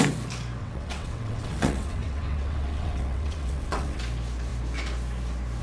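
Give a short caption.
Classroom room tone: a steady low hum with a few scattered knocks and clicks.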